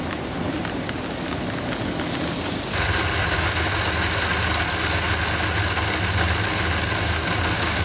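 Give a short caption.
Heavy rain falling on a paved street.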